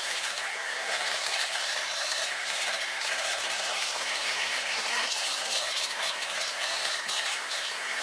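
Bosch electric hand mixer running steadily with its whisk beaters turning in a plastic measuring jug of yeast water, mixing in the salt and sugar.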